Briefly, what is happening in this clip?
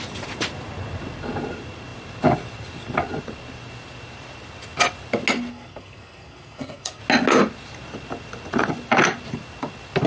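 Handling sounds at a wood lathe: scattered knocks and light clinks as a plywood steady-rest part and its metal hardware are handled and set on the lathe bed.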